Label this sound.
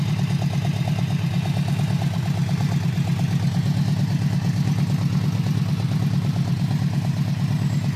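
motorcycle engine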